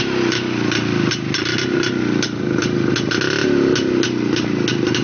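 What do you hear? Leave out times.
Jawa 250 motorcycle's single-cylinder two-stroke engine being kick-started: a short first burst that dies.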